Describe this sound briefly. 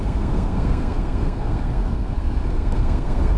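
Wind buffeting the microphone on a scooter riding at highway speed, a loud, fluttering rumble, with the Suzuki scooter's engine and tyre noise underneath.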